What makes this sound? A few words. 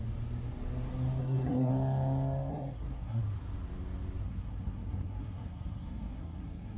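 car engine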